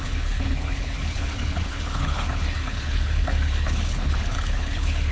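Steady low rumble of a fishing boat under way, its engine and wind buffeting the camera's microphone, with a few faint clicks in the middle.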